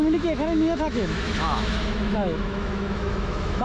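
A person talking in short phrases over a steady low rumble of road traffic, with a constant engine hum underneath.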